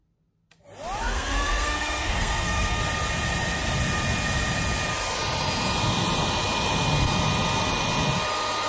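Soocas H3S hair dryer switched on: its motor whine rises as it spins up about a second in, then it runs steadily with a strong rush of air.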